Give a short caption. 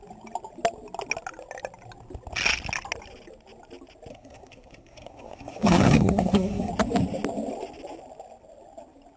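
Scuba diver breathing through a regulator underwater.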